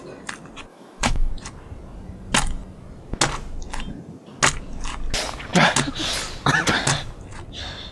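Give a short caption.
Gunfire.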